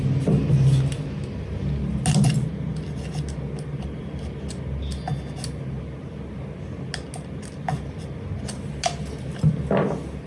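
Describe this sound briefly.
Scattered clicks, taps and knocks of hands handling and fitting the plastic housing parts of a Makita DHR243 cordless rotary hammer, with a few louder knocks.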